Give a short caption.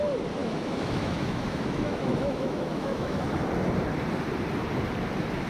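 Steady rushing roar of whitewater rapids churning and breaking around an inflatable raft.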